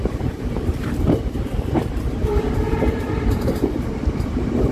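Train running at speed, heard from inside a coach: a steady rumble with a sharp knock of the wheels about a second in. A locomotive horn sounds faintly for about a second and a half near the middle.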